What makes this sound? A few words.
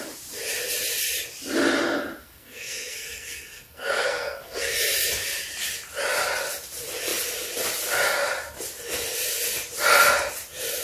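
breathing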